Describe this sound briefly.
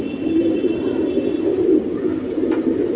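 A flock of Banarasi domestic pigeons cooing, many birds overlapping in a continuous low, throaty drone.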